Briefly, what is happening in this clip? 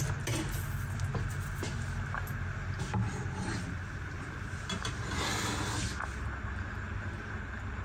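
Light kitchen handling noises: scattered clicks and knocks of a spoon and dishes.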